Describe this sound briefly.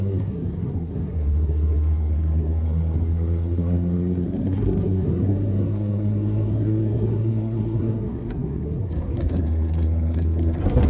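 MAN LE280B 4x4 truck's diesel engine running under way.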